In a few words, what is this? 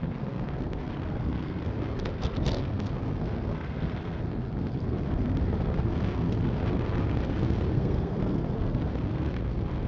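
wind noise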